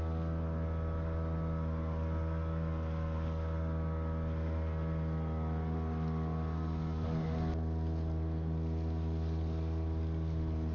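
Hangkai two-stroke 6 HP outboard motor running at a steady, even pitch, pushing an inflatable boat along at speed, with water splashing beside the hull.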